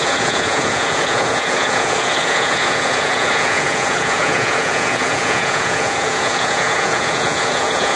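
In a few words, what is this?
combine harvester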